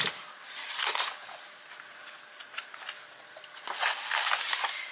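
Paper being handled and cut at a craft desk: a few short, crisp rustles and snips, right at the start, about a second in, and a cluster around four seconds in.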